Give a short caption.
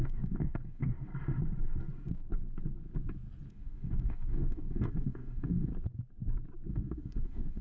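Handling noise from an action camera being jostled: a heavy, uneven rumble with many irregular knocks and rubbing against gear.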